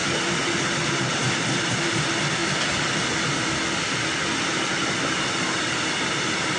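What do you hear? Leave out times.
Freight train passing close by.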